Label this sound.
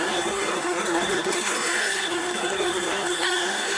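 power tool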